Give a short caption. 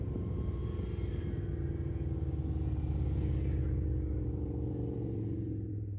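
Motorcycle engine running loudly as it passes close by.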